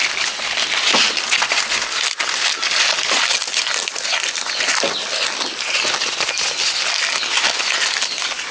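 Goat tearing and chewing jackfruit leaves close up: a dense, irregular run of crisp leaf rustling and crunching.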